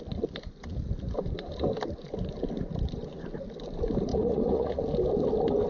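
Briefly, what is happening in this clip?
Muffled underwater sound picked up by a submerged camera while snorkelling: low rumbling water movement with scattered clicks and knocks.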